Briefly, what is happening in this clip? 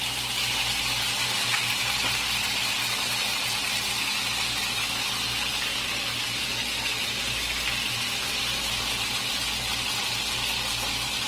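A whole marinated chicken frying in hot oil in a wok, being browned: a steady sizzle with a steady low hum underneath.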